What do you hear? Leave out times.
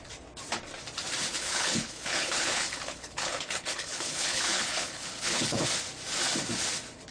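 Paper takeout bag rustling and crinkling in irregular bursts as food is taken out of it.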